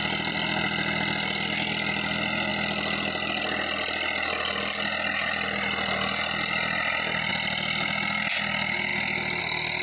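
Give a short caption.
John Deere compact tractor's diesel engine running steadily as it pulls a nine-tine cultivator through tilled soil.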